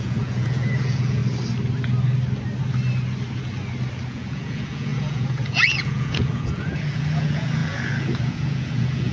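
Town street traffic: a steady low drone of car and motorcycle engines, with a brief sharp high-pitched sound about five and a half seconds in.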